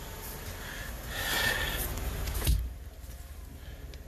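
Movement and handling noise as a person climbs the ladder into a truck sleeper's upper bunk, with one sharp knock about two and a half seconds in.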